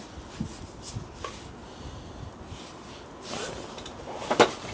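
Gloved hands working the rear ABS sensor wire and its plastic clips on the suspension: a few light clicks, then a short rustling scrape about four and a half seconds in.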